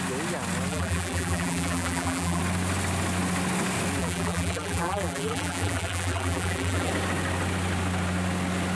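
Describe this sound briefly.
Kubota combine harvester's diesel engine running steadily under load while cutting rice, a loud, even low hum.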